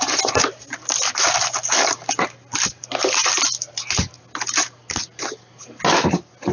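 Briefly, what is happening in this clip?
Plastic wrapping being torn off a retail box of Upper Deck hockey cards: a run of quick crinkling, ripping tears. After a short quiet stretch, two more bursts of tearing come as a foil card pack is ripped open. A faint steady low hum sits under it all.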